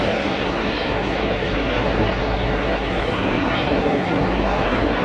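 Police helicopter flying: steady, loud engine and rotor noise with a constant whine.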